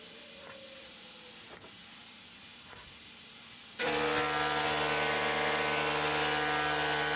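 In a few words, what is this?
spray gun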